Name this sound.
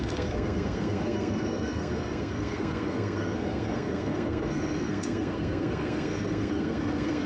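welding arc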